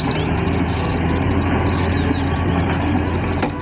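Excavator diesel engine running steadily. Near the end, a rapid knocking starts at about four strokes a second, like a hydraulic rock breaker pounding.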